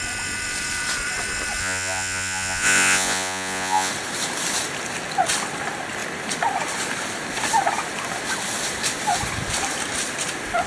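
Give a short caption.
Wild turkeys calling softly with many short, scattered notes while foraging.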